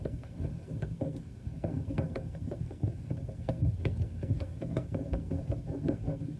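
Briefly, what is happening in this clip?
Silicone spatula stirring a thick pink glue slime mixture in a bowl, with irregular soft taps and clicks as it hits and scrapes the bowl.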